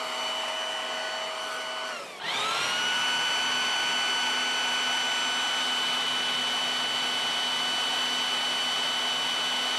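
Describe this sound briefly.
Biltema corded electric leaf blower running flat out: the universal series-wound motor's high whine over the rush of air.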